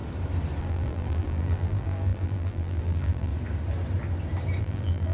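A steady low rumble, like a motor running close by, with a sharp click at the very start.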